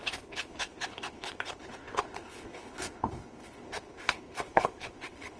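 Ink blending tool dabbed on an ink pad and worked along the edges of paper playing-card pieces, with the cards handled on a cutting mat: faint, irregular taps and scuffs, several a second.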